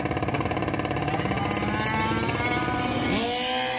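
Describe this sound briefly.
Drag racing car engines idling and burbling at the line.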